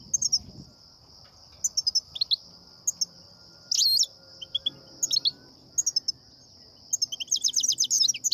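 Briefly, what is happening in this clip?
European goldfinches twittering: quick high chirps throughout, broken by several dense, rattling chatter bursts. This is the excited goldfinch chatter that trappers use to stimulate and lure goldfinches. A steady high-pitched whine runs underneath.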